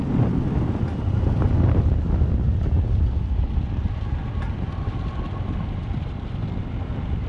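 Vespa scooter's engine running while riding, mixed with wind buffeting the microphone in a steady low rumble.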